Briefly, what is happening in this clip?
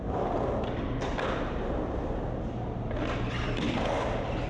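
Skateboard urethane wheels rolling and carving on a concrete bowl, the rolling swelling and fading, broken by about a dozen sharp clacks and knocks as the trucks and board hit the coping and land on the concrete.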